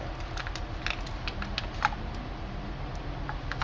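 Light clicks and taps of a plastic coil-on-plug ignition coil being handled and fitted against a Subaru engine part. Under them runs the steady low pulse of a running Subaru boxer engine at idle.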